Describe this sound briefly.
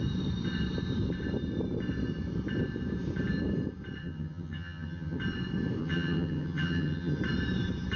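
Metrolink commuter train with a diesel locomotive approaching: a low rumble.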